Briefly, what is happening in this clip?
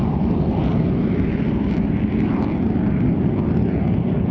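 F/A-18 Hornet's twin jet engines at takeoff power as the fighter rolls and climbs away.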